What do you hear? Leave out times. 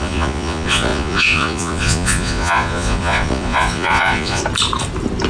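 Close-miked eating sounds of a person chewing boiled cuttlefish: soft wet chewing with scattered lip smacks and clicks.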